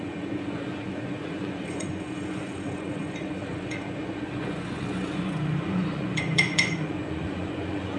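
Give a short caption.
Steady mechanical hum from the ice cream roll machine, with a few glass clinks and a handheld mixer whisking ice cream mix in a glass mug.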